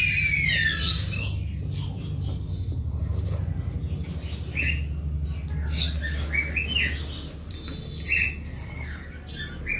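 Birds calling: a long squawk that rises and falls in pitch at the start, then a string of short high chirps in the second half, over a steady low hum.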